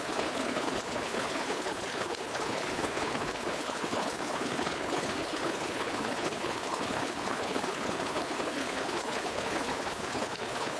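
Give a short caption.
A steady, even hiss like heavy rain, unchanging throughout.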